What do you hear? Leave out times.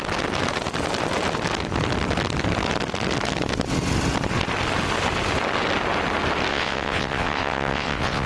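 Triumph Thunderbird motorcycle engine. It is first heard from the rider's seat while riding, mixed with steady wind rush.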